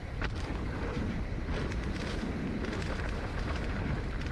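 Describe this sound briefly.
Wind buffeting the microphone over the steady noise of a mountain bike's tyres rolling fast down a dirt trail, with occasional knocks from the bike over bumps.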